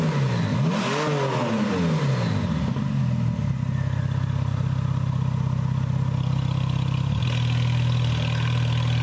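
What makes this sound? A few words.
car exhaust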